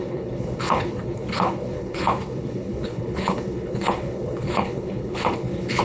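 Kitchen knife cutting a small eggplant into small wedge chunks on a plastic cutting board: eight sharp knocks of the blade striking the board, about one every two-thirds of a second.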